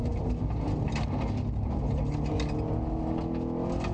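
Subaru Impreza rally car's flat-four engine heard from inside the cabin, pulling hard with its pitch climbing slowly. Several sharp clicks of gravel striking the car on the dirt road.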